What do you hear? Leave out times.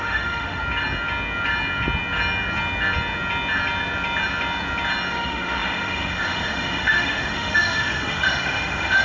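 TriMet WES diesel railcar rolling through a street grade crossing.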